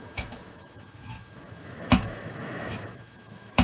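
Computer mouse button clicking three times, sharp clicks about a second and a half apart, over faint room tone.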